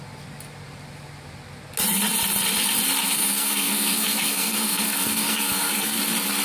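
Electric mixer grinder dry-grinding roasted urad dal, dried red chillies, tamarind and salt in its steel jar. The motor switches on suddenly about two seconds in and runs steadily at full speed with a constant whine and the gritty rattle of the dry ingredients being reduced to powder.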